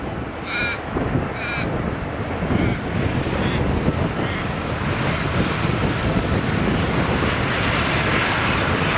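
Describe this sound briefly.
Airbus A320 jet engines during a landing.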